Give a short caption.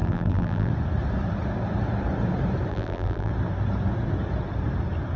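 Marine towboat's engine running, with propeller wash churning the water.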